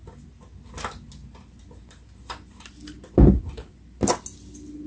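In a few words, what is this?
impact driver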